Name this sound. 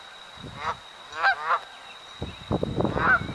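goose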